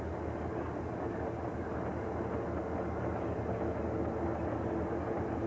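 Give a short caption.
Diesel freight locomotives approaching, their engine drone growing steadily louder.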